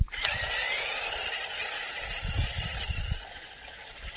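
Toy RC monster truck's small electric motor and gears whining as it drives off at speed. The whine rises in pitch at first, then fades as the truck draws away.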